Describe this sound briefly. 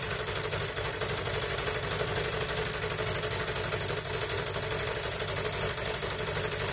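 Homemade generator running steadily under load: a small petrol engine turning an induction motor used as the generator, powering a 1 kW heater and a 100 W lamp.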